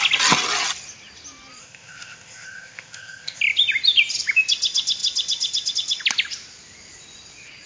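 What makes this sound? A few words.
bird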